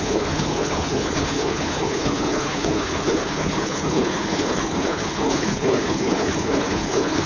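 Cosmo bottom-cutting plastic bag making machine running in production: a steady mechanical noise with a fast, even clatter repeating throughout.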